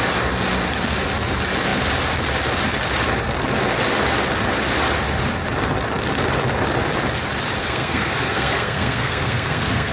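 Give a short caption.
Heavy thunderstorm rain pouring steadily, a dense hiss with a deep low rumble underneath.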